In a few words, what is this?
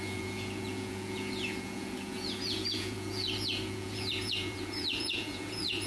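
chick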